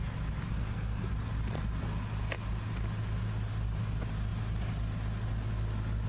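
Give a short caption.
Heavy equipment engine idling steadily, a low, even hum, with a few faint clicks.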